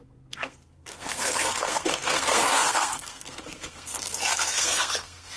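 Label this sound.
plastic wrapping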